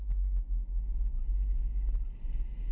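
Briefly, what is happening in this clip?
Vehicle driving down a street, heard as a heavy steady rumble of wind buffeting and road noise on a hood-mounted microphone, with frequent small clicks.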